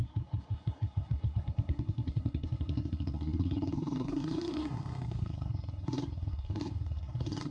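Royal Enfield Thunderbird 350X single-cylinder engine running through a long-bottle aftermarket silencer. It idles with an even thump whose beats quicken as the revs climb over the first half, then gives four short throttle blips near the end.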